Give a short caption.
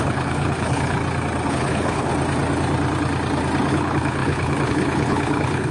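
Sonalika DI 740 III tractor's diesel engine running under load while the tractor is stuck in deep mud.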